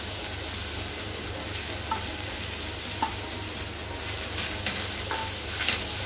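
Ground soya chunks sizzling in hot oil with chopped onions in a steel pan while a wooden spatula stirs and scrapes through them. There are a few light clinks against the pan.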